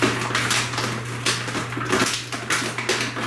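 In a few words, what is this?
mylar bag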